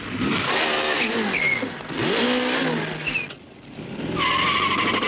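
Fiat 124 Spider's engine revving hard in rising and falling sweeps as the car pulls away fast, with short tyre chirps, then a long steady tyre squeal near the end.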